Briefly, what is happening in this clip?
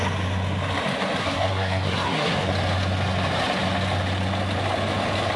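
Kubota rice combine harvester running under load while cutting and threshing, a steady engine-and-machinery drone with a strong deep hum.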